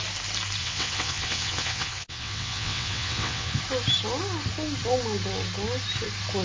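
Small peeled shrimp sizzling and crackling in hot oil in a nonstick frying pan while being stirred with a spatula; the sizzle is steady, with a momentary break about a third of the way in.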